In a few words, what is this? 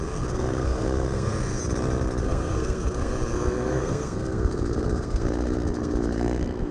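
scooter engine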